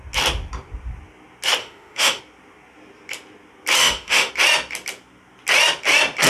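Mensela brushless impact driver on its slowest speed driving a 2-inch screw into a wood block: a low motor hum at first, then the impact mechanism hammering in short spells. The spells come closer together and grow louder over the last few seconds as the screw seats.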